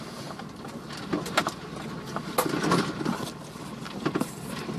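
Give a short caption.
4x4's engine running low and steady, heard from inside the cabin as it crawls over a rough rocky trail.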